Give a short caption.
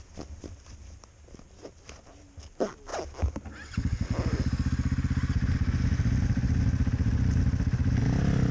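A few light clicks.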